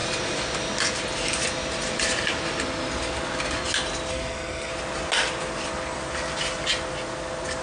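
Plastic parts of a Tommee Tippee Explora straw cup lid being fitted together by hand as the straw is threaded through: a handful of light clicks and rubbing, with one louder click about five seconds in as a piece snaps into place.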